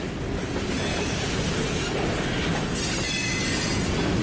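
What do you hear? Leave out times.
Freight cars rolling past at close range, a steady rumble of steel wheels on rail with scattered clicks and clatter over the joints.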